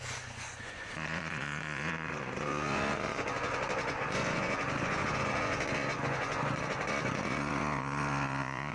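Pitbike's small single-cylinder four-stroke engine under load, revving up and down over and over as it is ridden over rough ground, louder from about one and a half seconds in, with the revs climbing near the end.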